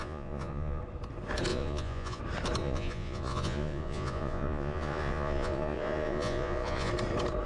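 Wind buffeting the microphone with rattling clicks throughout, as if on the move. A steady motor-like hum joins about one and a half seconds in.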